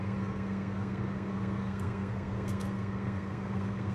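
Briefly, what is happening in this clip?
A steady low mechanical hum, unchanging in level.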